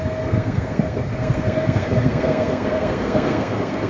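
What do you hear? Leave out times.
A train approaching on the line, heard as a steady rumble with a constant whine over it, slowly growing louder.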